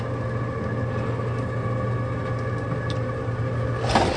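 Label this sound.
surfacing machine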